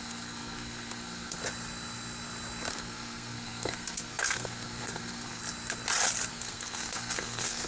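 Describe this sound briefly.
Steady room hum with scattered short crackles and clicks from a foil trading-card pack being handled in the hands.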